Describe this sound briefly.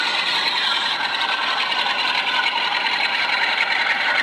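Model railway train running past: the locomotive and its coaches rattle steadily over the track.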